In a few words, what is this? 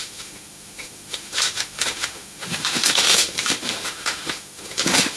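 newspaper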